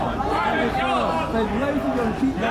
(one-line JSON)
{"title": "Reading, Reading, Reading, UK - Reading People's March for Climate", "date": "2015-11-28 12:20:00", "description": "The chants and conversations of a march through Reading's town centre passes Starbucks on Kings Street. 'Reading People's March for Climate' has been organised to \"encourage leaders at the Paris summit COP21 to reach courageous and binding decisions on Climate Change\". Recorded on the built-in microphones on a Tascam DR-05.", "latitude": "51.46", "longitude": "-0.97", "altitude": "45", "timezone": "Europe/London"}